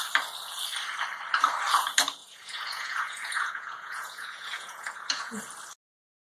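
Wooden spatula stirring and tossing macaroni and vegetables in a frying pan: a wet, scraping stir with a few sharp clicks. The sound cuts off abruptly about six seconds in.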